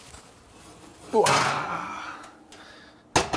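Hot cast-iron pot being taken out of a kitchen oven: two sharp knocks near the end, heavy metal knocking against the stovetop and oven door.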